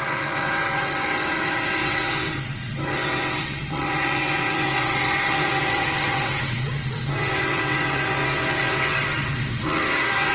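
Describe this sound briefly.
Diesel freight locomotive's air horn sounding a chord in a string of long blasts with short breaks as the train nears a road crossing.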